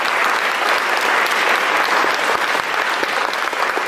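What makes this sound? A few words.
audience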